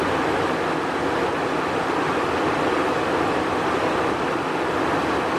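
Steady cockpit noise of a Cessna Citation Encore business jet in flight: an even rush of airflow and turbofan engine noise, unchanging throughout, heard inside the cockpit.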